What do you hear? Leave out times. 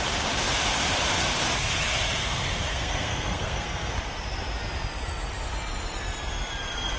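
General Electric J79 turbojet of a jet-powered Freightliner semi truck making a drag-strip run at full thrust, heard on board as a loud continuous roar.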